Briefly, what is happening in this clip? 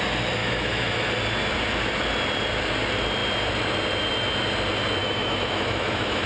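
Folland Gnat's Bristol Siddeley Orpheus turbojet and rushing airflow heard inside the cockpit in flight.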